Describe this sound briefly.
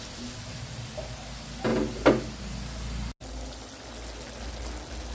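Duck blood stew simmering in a metal pan with a soft, steady sizzle.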